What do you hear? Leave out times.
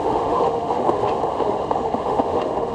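Paint spinner turning a small canvas inside a hard plastic spinner box, whirring and fading as it slows.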